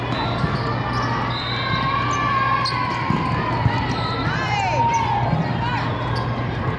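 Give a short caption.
Indoor volleyball play in a busy sports hall: sneakers squeaking on the court, sharp knocks of the ball being hit, and many voices in the background over a steady low hum.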